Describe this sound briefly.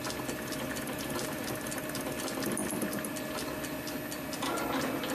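Small metalworking lathe running with a brass block spinning in a four-jaw chuck, the tool taking a first facing cut to flatten one side. A steady motor-and-gear hum with fast, even ticking.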